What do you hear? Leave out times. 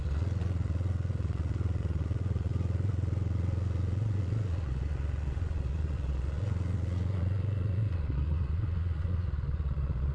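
Honda CB500X's 471 cc parallel-twin engine running steadily under load as the motorcycle climbs a dirt and gravel hill track.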